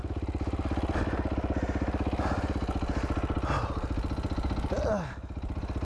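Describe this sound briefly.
Dirt bike engine running at low speed from the rider's seat.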